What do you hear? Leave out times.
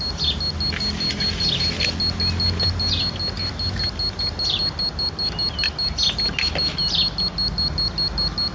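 Timber building work: scattered sharp knocks and clicks, two of them louder, over a steady high-pitched buzzing whine and a low rumble.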